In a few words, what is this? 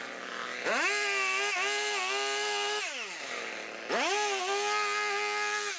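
chainsaw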